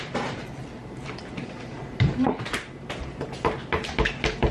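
Eating at a table: scattered clicks of forks and spoons against bowls, with a few low knocks on the table around the middle and near the end. A brief child's vocal sound comes about halfway through.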